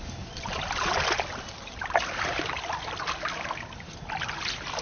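Shallow floodwater splashing and sloshing around a person's legs as they wade, in a few irregular bursts.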